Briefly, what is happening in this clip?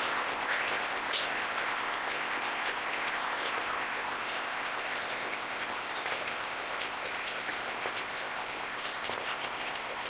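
Steady rain falling: an even hiss with many separate drops tapping at irregular moments.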